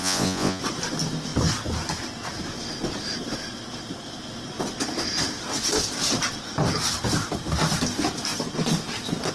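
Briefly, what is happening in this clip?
A dog romping on a bare mattress: irregular thumps and the scrabbling and scratching of its paws on the quilted fabric.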